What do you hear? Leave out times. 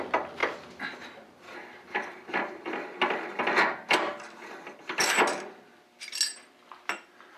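A steady machine hum.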